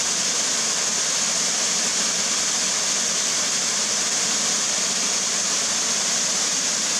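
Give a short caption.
A river pouring over a series of low stepped waterfalls: a steady, loud rush of water.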